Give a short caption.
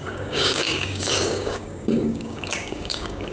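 Close-up eating sounds: biting into a curried chicken leg piece and chewing it with an open mouth, a dense, irregular run of sharp mouth clicks.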